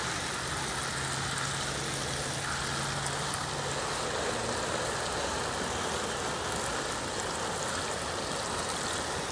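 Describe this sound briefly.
Watering can with a rose head showering water onto a tray of lettuce seedlings in pots of soil: a faint, steady patter of falling water.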